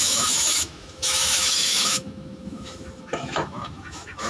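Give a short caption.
Compressed-air gravity-feed spray gun hissing in several bursts as the trigger is pulled and released, spraying thinner-based colour onto a wooden bird-cage frame.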